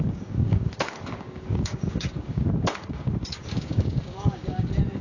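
Gunshots from a tactical shooting match, about half a dozen sharp reports at irregular intervals. A steady rumble of wind on the microphone runs under them.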